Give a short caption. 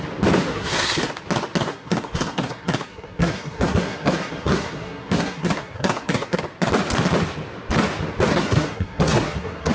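Aerial fireworks display.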